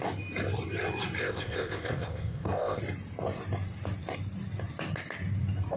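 A flat spatula scraping and turning a thick, drying fish-and-spice mash in a kadai, in repeated short strokes. Near the end come three sharp knocks of the spatula against the pan.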